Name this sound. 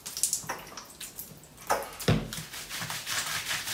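dog shampooing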